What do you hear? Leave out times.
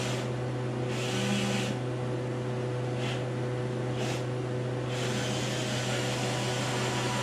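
Steady electric fan-type motor hum: a constant low drone with a faint steady whirr above it, holding level without starting, stopping or changing pitch.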